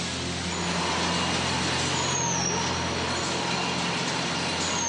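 Steady industrial noise of slaughterhouse machinery with a constant low hum. Two short, high, falling metallic squeals come about two seconds in and again near the end.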